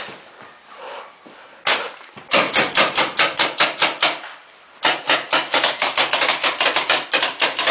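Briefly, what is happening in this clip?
Paintball markers firing. There are a few single shots.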